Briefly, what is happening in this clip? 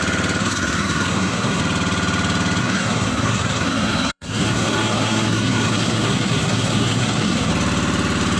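Motorized outrigger boat's engine running steadily under way.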